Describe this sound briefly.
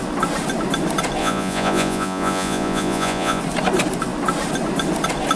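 A machine running with a fast, even clatter of small ticks, from a recorded workshop soundscape.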